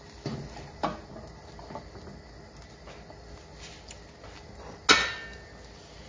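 A few faint taps of a spatula in a nonstick frying pan, then one sharp clack of kitchenware about five seconds in.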